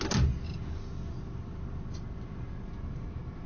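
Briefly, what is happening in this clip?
Scania truck engine idling with a steady low rumble, heard from the cab.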